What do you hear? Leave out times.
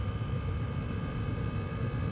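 Chinese diesel heater burning waste oil through a preheated fuel line, running steadily: a low rumble with a thin, steady whine over it.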